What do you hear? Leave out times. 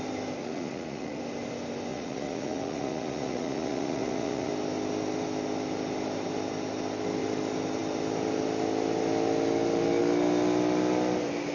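KTM 990 SMR's V-twin through a Leo Vince exhaust, heard onboard while riding.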